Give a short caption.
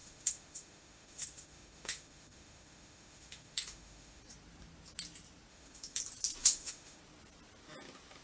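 Irregular sharp clicks and clatter of small hard objects being handled, a few dozen scattered at uneven intervals, some much louder than the rest.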